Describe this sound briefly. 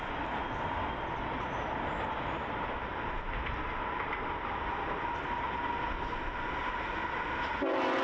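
Freight train rolling past with steady wheel-on-rail rumble and a thin steady ring.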